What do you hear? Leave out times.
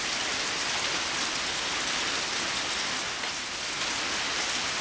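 Steady rain falling in a rainstorm, an even hiss that does not let up.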